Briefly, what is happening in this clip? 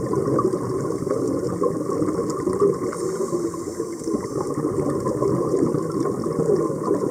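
Underwater sound heard through a dive camera's housing.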